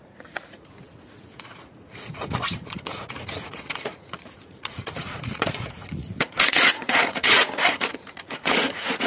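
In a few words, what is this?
angle grinder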